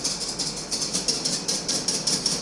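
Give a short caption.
Wire whisk beating zabaglione in a stainless steel bowl over heat, scraping and clinking against the metal in a quick, even rhythm. The custard is kept moving so the egg yolks thicken without setting.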